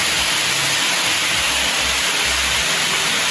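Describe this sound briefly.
H0 model trains running on the layout's track: a steady, even rolling hiss of wheels and motors.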